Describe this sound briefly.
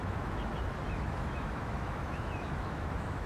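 Steady outdoor rumble and hiss, heaviest in the low end.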